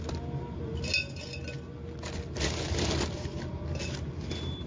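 Bark chips tipped from a plastic zip bag into a pot: the bag rustles and the chips rattle in, with one sharp clink about a second in.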